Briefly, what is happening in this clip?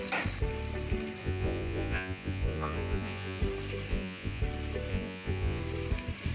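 Garlic and sliced onion sizzling in hot cooking oil in an aluminium pot, with occasional knocks.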